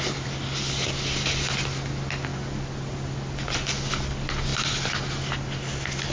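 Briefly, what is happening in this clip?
Printed paper leaflet being unfolded by hand.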